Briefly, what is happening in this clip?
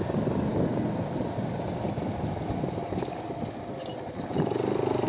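Motorcycle engine running while riding, heard from the rider's own bike, with wind rumbling on the microphone.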